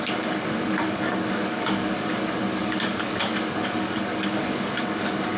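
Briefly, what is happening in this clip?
Light, irregular plastic clicks and taps as the parts of an HP 12A-type laser toner cartridge are handled and fitted together.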